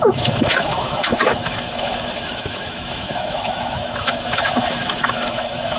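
A few light knocks and clicks and a short squeak in the first second and a half, then faint scattered handling noises, as closed-cell foam bulkhead insulation is handled and offered up inside a classic Mini's bare engine bay.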